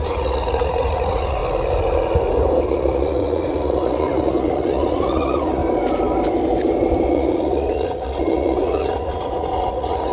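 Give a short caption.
Electric drive motor and gearbox of a 1/12 scale RC CROSS KrAZ-260 6x6 model truck whirring as it wades through deep muddy water, the whine shifting up and down in pitch several times as the throttle changes.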